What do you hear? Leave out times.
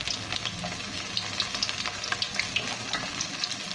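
Battered chicken pakoras just dropped into hot oil, deep-frying in a kadai: a steady sizzle full of fine, rapid crackling and popping.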